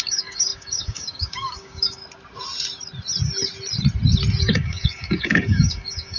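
Small birds chirping in a constant chatter of short, high chirps. Low rumbling noise swells in and out from about three and a half seconds in.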